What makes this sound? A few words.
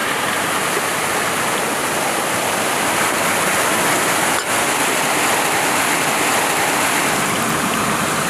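stream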